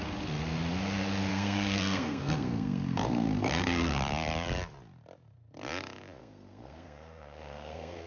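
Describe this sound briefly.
450cc-class dirt bike engine at full throttle climbing a steep dirt hill, the revs holding and stepping up in turn.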